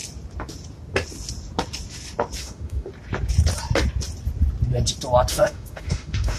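Clothing rustling, with scrapes and knocks against wooden beams, as a person squeezes through a narrow gap, and low thumps of the camera being bumped. A brief strained vocal sound comes about five seconds in.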